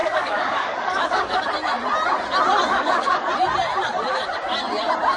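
Many people laughing and chuckling together, a dense, continuous mass of overlapping laughter.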